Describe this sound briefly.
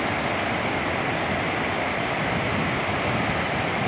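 Ocean surf breaking on a sandy beach: a steady, even wash of waves.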